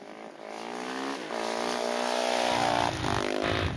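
Dirt bike engine accelerating hard, its pitch climbing and dropping back as it shifts up about twice, growing louder as the bike approaches. A low rumbling joins about two and a half seconds in as it comes close.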